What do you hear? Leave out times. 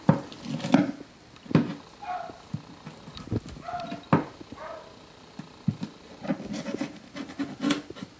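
Kitchen knife filleting horse mackerel on a wooden cutting board: irregular taps and knocks of the blade and fish against the board, with light scraping as the fillet is cut from the bone.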